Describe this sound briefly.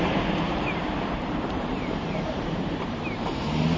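Road traffic: cars passing along the street.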